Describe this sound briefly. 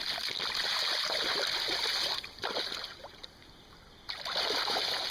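A hooked grilse (a small Atlantic salmon) thrashing and splashing at the surface of shallow river water, in bursts.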